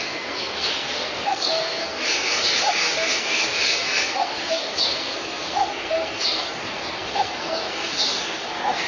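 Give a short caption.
Several birds chirping and singing over a steady outdoor hiss.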